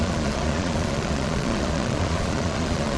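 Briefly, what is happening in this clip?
Laboratory flume running: an unchanging rush of water flowing through the channel, with a steady low machine hum underneath.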